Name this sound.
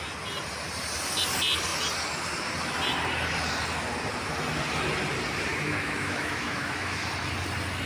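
road traffic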